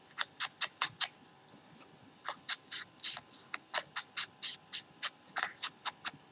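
Rapid dry ticks and scratches of hands working paper and small crafting items on a tabletop, about three to four sharp ticks a second with a few short pauses.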